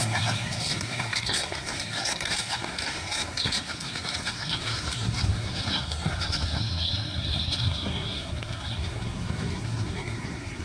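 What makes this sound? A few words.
horse hooves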